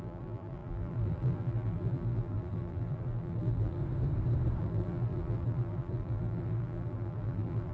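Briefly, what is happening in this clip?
Steady low rumble of outdoor background noise on a nest-cam microphone, swelling and easing a little, with no eagle calls.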